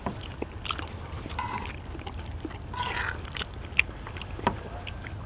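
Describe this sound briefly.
People eating chewy rice cakes and noodles: chewing, with small clicks of chopsticks and bowls and metal tongs scraping the cast-iron cauldron-lid griddle.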